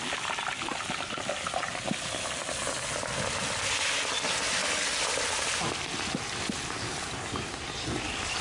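Pieces of marinated black pomfret frying in hot oil in a large karai: a steady sizzle with scattered crackles as more pieces are slid in from a perforated ladle.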